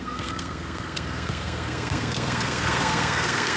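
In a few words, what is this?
football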